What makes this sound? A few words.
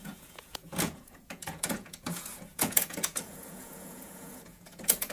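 printer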